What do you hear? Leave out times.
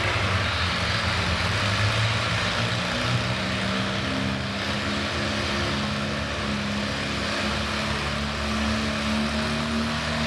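Antique Allis-Chalmers tractor's engine under a pulling load. It starts as an uneven low rumble.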